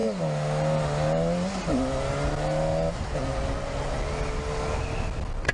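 Sport motorcycle engine pulling steadily while riding, its pitch stepping down twice, about one and a half seconds in and again a second later, as it shifts up, over wind rush. A short sharp click near the end.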